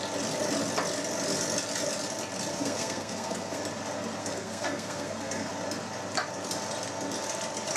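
Electric meat grinder running steadily, mincing semi-lean pork through a 6 mm plate as the meat is pushed down the feed tube, with a few light clicks.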